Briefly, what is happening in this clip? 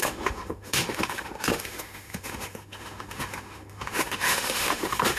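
Cardboard model-kit box being opened: a series of sharp clicks and tearing as the factory seal and end flap are pulled open.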